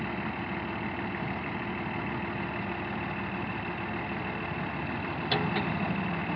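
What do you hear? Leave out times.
Diesel engines of an excavator and a farm tractor running steadily while the excavator loads earth into the tractor's trolley.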